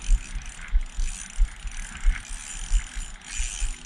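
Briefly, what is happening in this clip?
Small spinning reel on an ice-fishing rod being cranked, its gears and anti-reverse clicking, with repeated dull low bumps.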